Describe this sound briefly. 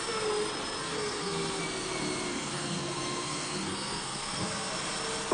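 Electric power drill mounted in a bench drill stand, running and boring through plywood.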